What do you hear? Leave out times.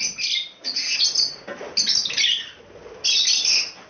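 A flock of rosy-faced lovebirds calling.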